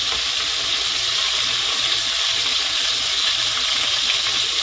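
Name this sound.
deep frying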